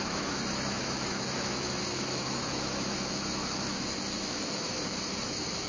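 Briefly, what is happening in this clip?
Steady, even hiss with no distinct sounds in it, slowly getting a little quieter.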